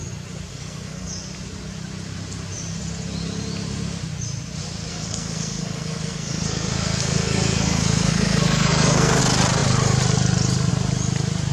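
A motor vehicle passing by unseen: a low engine hum that grows louder to a peak about eight and a half to nine and a half seconds in, then begins to fade.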